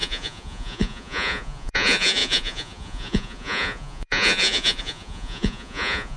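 A cat sniffing at a person's socked foot: a soft click followed by a short breathy sniff, in a pattern that comes three times, about every two and a half seconds, with brief cutouts between.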